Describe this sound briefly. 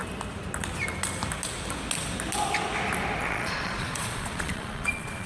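Table tennis rally: the plastic ball clicking off the rackets and the table in an irregular run of sharp knocks, with a few brief high squeaks from shoes on the sports floor.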